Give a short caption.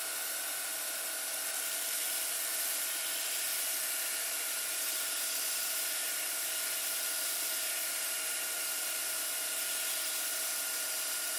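Makita belt sander running steadily with a high whine, used to sharpen a blunt steel lawn mower blade.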